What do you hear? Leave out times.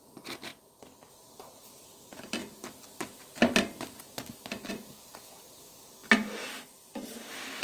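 Batbout flatbread being handled and turned in a dry non-stick frying pan: irregular scraping and rubbing against the pan, with scattered light knocks.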